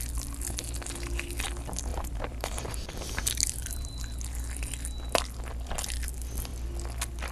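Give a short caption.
Close-miked eating of curry-coated fried chicken leg pieces by hand: chewing and biting with many short clicks and crunches, over a steady low hum.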